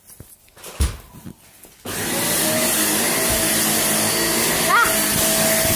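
Vacuum cleaner switched on about one and a half seconds in, then running steadily with a constant hum. A brief, high-pitched rising squeal sounds over it about four and a half seconds in, after a few light knocks in the quiet start.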